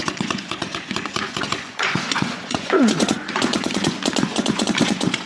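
Paintball markers firing in fast strings of sharp pops, about ten shots a second, with a shout about three seconds in.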